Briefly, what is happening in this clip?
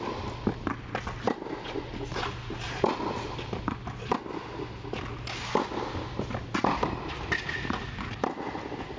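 Tennis balls struck by a racquet and bouncing on an indoor hard court.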